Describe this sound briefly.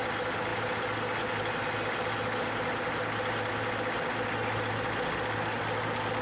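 Log truck's diesel engine running steadily, an even drone with a constant hum.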